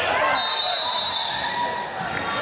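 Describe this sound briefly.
Basketball dribbling and bouncing on a hardwood gym floor during play, with players and spectators shouting in the echoing gym.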